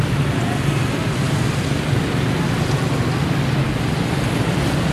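Steady low rumble with a hiss over it: wind noise on the microphone.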